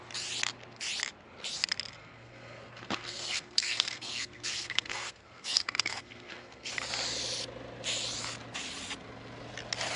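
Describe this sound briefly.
Aerosol spray paint can fitted with a wide graffiti cap, hissing as paint is sprayed onto a wall.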